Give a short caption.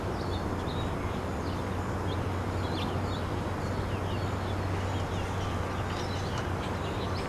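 Outdoor ambience: many short, scattered bird chirps over a constant rushing noise and a steady low hum.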